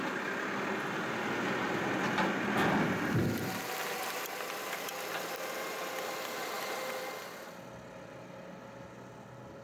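Tractor's four-cylinder turbo-diesel engine running under load as it drives through a flooded rice paddy, with water and mud churning under its iron wheels. It is loudest about three seconds in, then fades as the machine moves away, dropping further near eight seconds.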